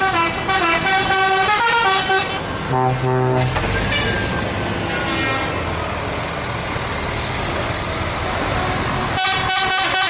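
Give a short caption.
Convoy of semi-truck tractor units driving past, their drivers sounding air horns again and again in several tones over the engines' running.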